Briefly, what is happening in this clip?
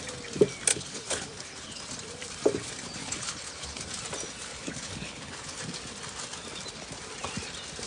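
Zwartbles ewes and lambs feeding at a metal trough: scattered knocks and clatter against the trough, with shuffling and munching.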